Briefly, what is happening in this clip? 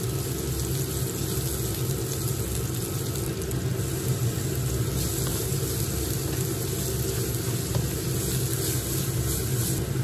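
Sliced red onion and garlic sizzling in hot oil in a nonstick wok and being stirred with a spatula.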